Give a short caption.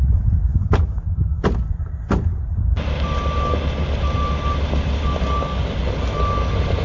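A few sharp knocks over low rumble.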